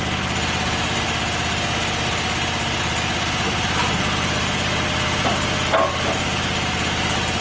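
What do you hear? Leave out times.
Small gasoline engine on a homemade band sawmill idling steadily. A few sharp knocks sound over it.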